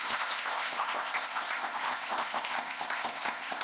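An audience applauding steadily, many hands clapping at once.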